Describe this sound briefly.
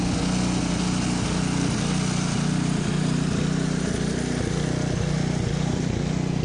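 Small engine running steadily at a constant speed, a low hum with even overtones that does not change pitch.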